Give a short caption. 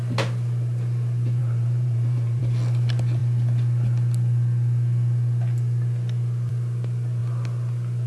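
Ceiling fan running, its motor giving a steady low hum.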